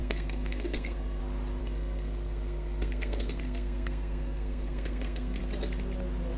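Computer keyboard being typed on: short clusters of key clicks with pauses between them, over a steady low electrical hum.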